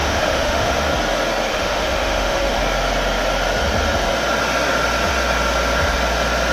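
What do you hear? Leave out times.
Handheld hair dryer running steadily, blowing air, with a thin steady whine over the rush of air.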